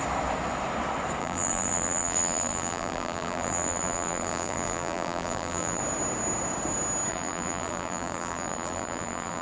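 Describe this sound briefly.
Class 66 diesel locomotive and its train of engineering wagons passing and moving away.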